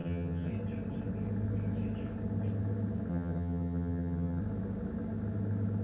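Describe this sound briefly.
A small tanker's diesel engine running steadily underway.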